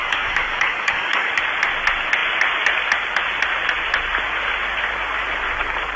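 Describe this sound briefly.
Crowd applauding.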